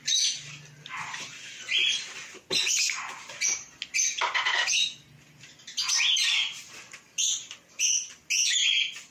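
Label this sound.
bird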